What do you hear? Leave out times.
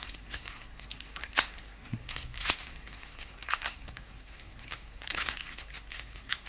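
Foil Pokémon booster pack wrapper crinkling and tearing as it is ripped open by hand, a dense irregular crackle of small crinkles.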